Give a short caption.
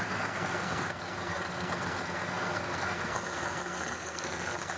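1974 BMW 2002's 2.0-litre M10 four-cylinder engine idling steadily, heard close to its air cleaner. It is still on the fast idle of a cold start after months of sitting.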